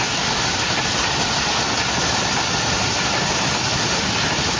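Pakistan Railways passenger coaches rolling past at speed on the near track: a loud, steady rumble of wheels on rails.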